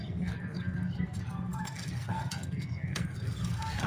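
Dry clay chunks crushed and crumbled by hand, with soft crunches and a few sharp clicks of breaking grit. Birds call in the background over a low steady hum.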